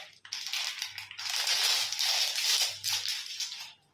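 Plastic wrapper of a packaged snack cake crinkling and rustling in irregular bursts as it is worked open by hand. It stops a little before the end.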